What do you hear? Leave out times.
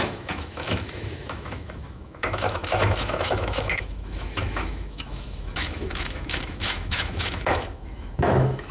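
Metal hand tools clinking and knocking on a Minsk motorcycle engine's casing as the oil drain plug and a cover are unscrewed to drain the gearbox oil.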